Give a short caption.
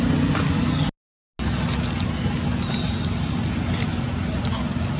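Steady low hum over a constant outdoor noise bed.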